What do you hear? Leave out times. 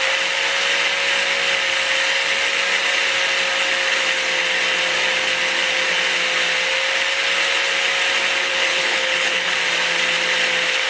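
Electric angle grinder grinding down the head of a motorcycle drive-chain pin, a steady loud grinding hiss over the motor's even whine.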